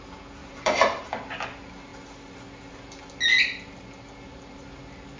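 Kitchen handling sounds as flour is tipped from a container into a mixing bowl: a sharp knock of the container against the bowl at the start, a short rustle of pouring flour about half a second in, then a brief high squeak about three seconds in as the container is set down.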